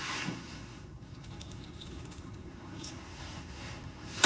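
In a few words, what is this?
clatter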